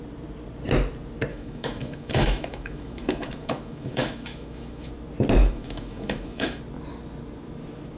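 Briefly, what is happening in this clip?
Sharp clicks and knocks from a metal springform pan being handled as its latch is worked to release the ring.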